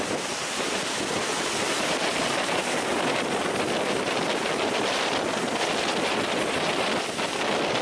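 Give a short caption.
Heavy sea surf breaking, with strong wind buffeting the microphone: a steady, unbroken rush of noise.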